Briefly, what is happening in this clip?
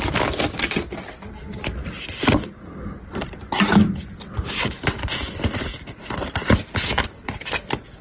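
Pokémon trading cards being flipped and slid one past another in the hands.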